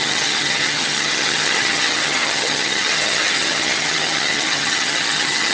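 Steady rushing noise of a running machine, with a faint high-pitched whine in it.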